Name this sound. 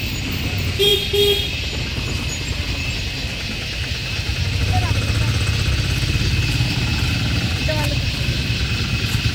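vehicle engine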